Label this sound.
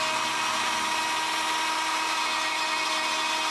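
rotary tool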